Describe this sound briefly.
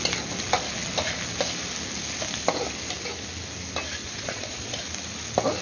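Sliced onions and shallots sizzling in oil in a metal wok.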